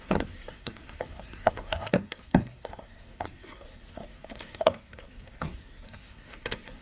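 Irregular knocks, taps and rubbing as a hand works a webbing tie-down strap against the plastic hull of a Hobie Mirage Outback kayak on a car's roof, checking the strap lies flat.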